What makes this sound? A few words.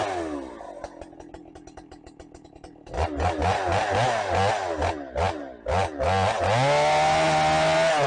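chainsaw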